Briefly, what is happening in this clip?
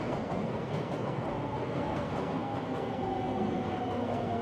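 Haruka limited express electric train running past, with a loud rumble of wheels on rail and a motor whine whose pitch falls slowly as the train slows into the station. Light wheel squeal runs through it.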